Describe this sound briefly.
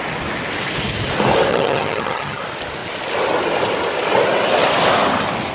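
Waves washing over a shingle beach.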